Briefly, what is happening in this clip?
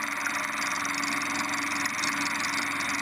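Preceptor Ultra Pup light aircraft's piston engine and propeller running steadily in flight, with the rush of airflow past the outside of the plane.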